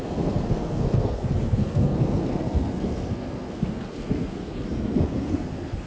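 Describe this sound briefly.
A long roll of thunder rumbling over steady rain.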